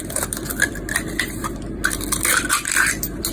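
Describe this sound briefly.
Red clam (ark shell) shells being shucked with a steel clam knife: irregular small clicks and scrapes as the blade prys and scrapes along the shells, with a few louder clattering bursts of shell and knife against a stainless-steel tray.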